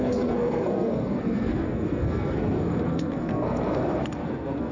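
Steady vehicle rumble, with a few light metallic clicks about three to four seconds in.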